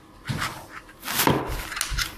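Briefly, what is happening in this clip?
Plastic Lego pieces clicking and knocking on a tabletop as they are handled and set down: a string of sharp clicks.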